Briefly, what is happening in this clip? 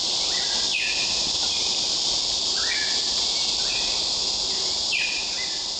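Forest night ambience.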